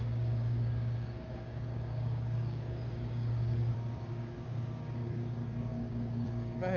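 Steady low hum of a shop's indoor ambience, with a few faint sustained tones over it. A voice starts just before the end.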